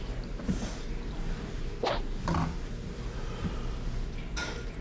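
Tableware clinking at a meal table: two sharp knocks about half a second apart, the first the louder, over faint room noise.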